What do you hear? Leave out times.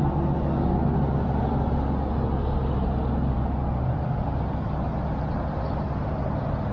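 An engine running steadily with a low drone.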